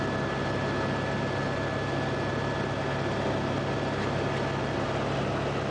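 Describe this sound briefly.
Helicopter in steady flight heard from inside the cabin: a loud, unchanging drone of engine and rotor, with a low hum and a few steady whining tones above it.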